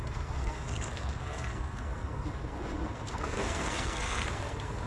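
Sea water washing and lapping against jetty rocks, with wind buffeting the microphone as a steady low rumble.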